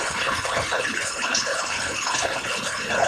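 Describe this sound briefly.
Fairly heavy rain falling on garden plants and surfaces, a dense steady hiss.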